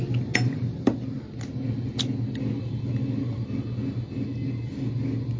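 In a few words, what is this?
spoon and bowl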